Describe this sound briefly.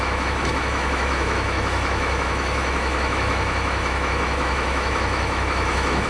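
Crab workboat's engine idling steadily, a deep continuous hum.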